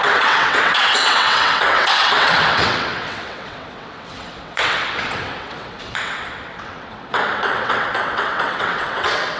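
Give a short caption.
A table tennis ball clicking off the bats and table in fast rallies: runs of quick, evenly spaced clicks, broken by short pauses between points.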